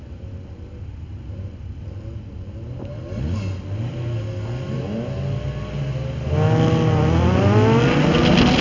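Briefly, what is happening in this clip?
Race-car engines idling and being blipped on the starting grid.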